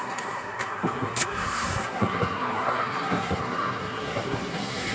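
Electric multiple unit pulling out, its traction motors giving a whine of several tones that climbs slowly in pitch as the train gathers speed, with scattered low knocks from the running gear.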